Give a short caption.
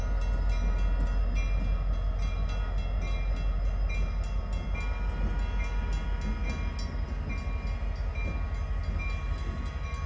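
EMD SD70MAC diesel-electric locomotive running light, its 16-cylinder two-stroke diesel giving a steady low rumble as it rolls past.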